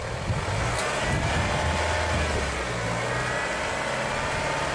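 Off-road truck's engine revving under load as it pushes through swamp mud with only its front axle driving. The revs climb about a second in, dip, then hold steadier.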